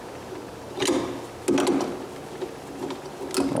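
A few light metallic clicks and scrapes of a screwdriver tip seating in the screw of a wall outlet cover plate: one about a second in, a quick cluster shortly after, and another near the end.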